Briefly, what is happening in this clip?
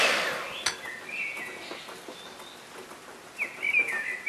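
Electric hand mixer running, its wire beaters whipping egg whites in a glass bowl.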